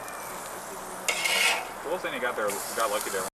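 A metal spatula scraping on a charcoal grill's grate as burgers are flipped: one short scrape about a second in. The sound then cuts off abruptly near the end.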